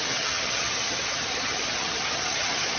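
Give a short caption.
Sawmill band saw and log carriage running while sawing a hinoki cypress log into lumber: a loud, steady mechanical noise.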